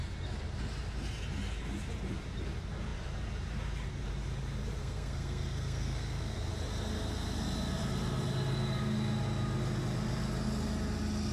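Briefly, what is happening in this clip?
Loaded covered hopper cars of a KCS grain train creeping slowly past up a grade, with a steady rumble, wheels clicking over rail joints and light wheel squeal.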